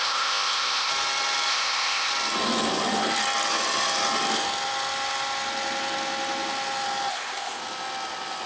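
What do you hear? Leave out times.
Electric motors of a radio-controlled tracked snowblower running, whining steadily as the blower throws snow, the pitch rising and falling with the load.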